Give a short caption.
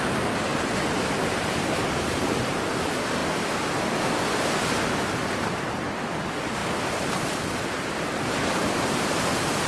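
Lake Superior waves breaking and washing over a flat rock shoreline: a steady, continuous wash of surf.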